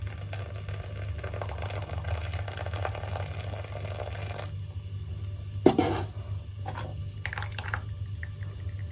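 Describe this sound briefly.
Hot milk tea being poured into cups.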